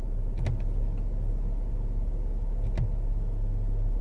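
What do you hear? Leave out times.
Chevrolet Silverado Trail Boss pickup's 5.3-litre V8 heard from inside the cab while driving: a steady low drone.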